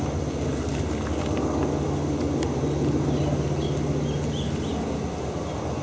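Steady low background hum, like a distant engine or traffic, with a few faint bird chirps.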